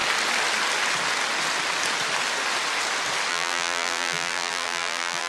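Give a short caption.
Large concert-hall audience applauding.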